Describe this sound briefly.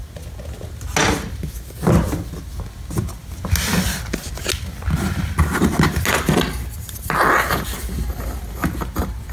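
Hard-foam quarter round trim being handled and set into place against a baseboard and floor: several sharp knocks and clicks, with light rubbing and scraping between them.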